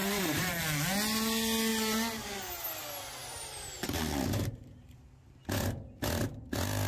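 Power drill motor running up, held at speed for about a second, then winding down with a slowly falling whine. It is followed by one short burst and then several more quick trigger bursts, drilling out a hole through the RV's metal wall.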